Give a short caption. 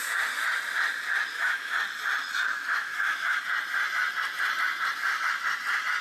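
Recorded LNER A4 steam locomotive sound played by a Zimo MX648 DCC sound decoder through a tiny sugarcube speaker in a Dapol A4 model's cab.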